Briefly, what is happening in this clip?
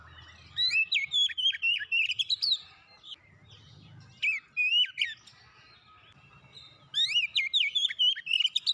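Oriental magpie-robin (kacer) singing.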